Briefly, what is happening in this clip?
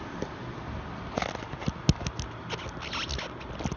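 Empty cardboard shoe boxes being handled and set down on pavement: scattered scrapes and knocks.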